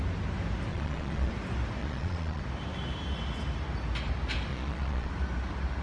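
Steady low rumble of outdoor background noise, with a brief faint high tone about halfway through and two short sharp ticks just after.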